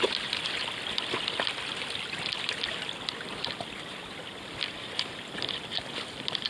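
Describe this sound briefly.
Water trickling down a wet, stony slope, with scattered sharp clicks and knocks of footsteps and a pole on loose rocks.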